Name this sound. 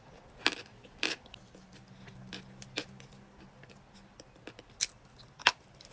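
clay eating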